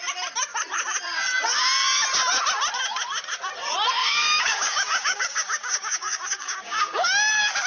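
Several people laughing and shrieking in high voices, with loud rising shrieks about one and a half seconds in, about four seconds in, and near the end.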